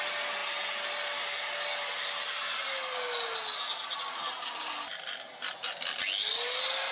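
Angle grinder with a sanding disc grinding the flat of a forged steel knife blade. The motor pitch sags under load about three seconds in. A scraping, clattering stretch follows, then about six seconds in the pitch drops away and quickly climbs back to full speed.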